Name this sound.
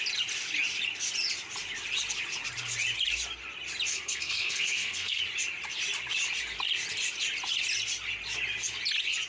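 budgie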